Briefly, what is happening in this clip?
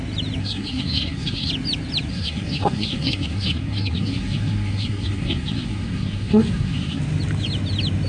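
A brood of chicks peeping rapidly and without pause.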